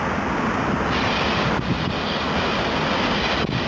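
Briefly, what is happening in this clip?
Passenger train passing at close range.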